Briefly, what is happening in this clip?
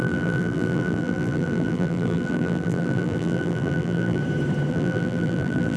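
Jet airliner's engines heard from inside the cabin while the plane is on the ground: a loud, steady drone with a constant high whine, holding the same pitch throughout.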